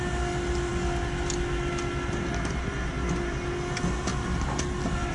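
Flatbed tow truck's engine and winch running steadily as they pull a car up the tilted bed: a steady whine over a low engine rumble, with a few light clicks.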